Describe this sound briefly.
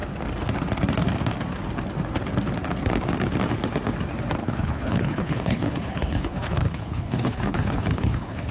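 Fireworks display.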